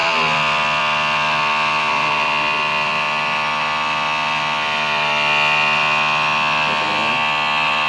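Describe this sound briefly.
Electric hydraulic cab-tilt pump of a Mitsubishi Fuso Super Great truck running steadily with a loud hum as it pumps hydraulic oil to raise the cab.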